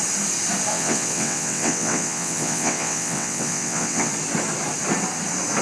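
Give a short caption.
Steam-hauled passenger train pulling away along a platform.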